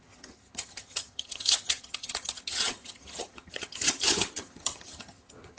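Baseball card pack wrapper crinkling and being torn open by hand: a run of sharp crackles and tears, loudest in the middle, easing off about five seconds in.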